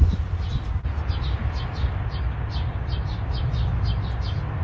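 A bird chirping over and over, short high falling chirps coming two or three a second from about a second in, over a steady low rumble.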